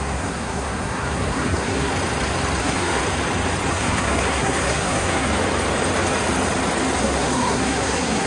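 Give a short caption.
Kubota ER470 combine harvester running steadily while cutting rice: a continuous low diesel engine drone mixed with the clatter of its cutting and threshing machinery.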